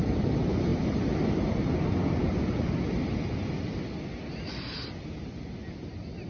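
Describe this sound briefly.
Sea waves breaking on a pebble beach.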